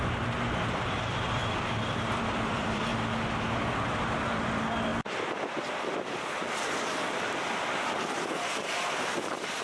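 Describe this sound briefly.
Outdoor noise at a burning overturned semi truck: a steady rushing hiss throughout.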